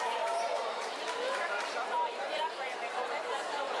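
Indistinct chatter of many overlapping voices in a gymnasium.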